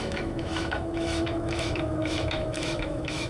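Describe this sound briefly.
Light, irregular clicks and taps of small tools and parts handled against a carbon road bike frame during assembly.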